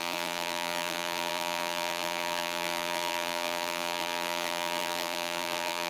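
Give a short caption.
WEN benchtop thickness planer's motor and cutterhead running as a board passes through.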